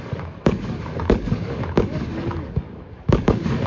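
Röder 'Let's Fetz' firework battery firing shots that burst into crackling stars: a sharp bang about every two-thirds of a second, a pause, then a quick pair of bangs and one more near the end.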